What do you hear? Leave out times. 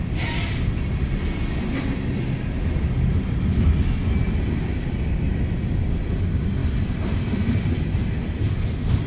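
Freight train of covered hoppers and gondolas rolling past at close range: a steady low rumble of steel wheels on rail with clickety-clack over the joints.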